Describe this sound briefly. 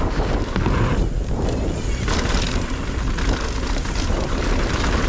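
Wind buffeting the microphone on a mountain bike descending a bike-park trail, with constant rattling and knocking from the bike and its tyres over rough ground.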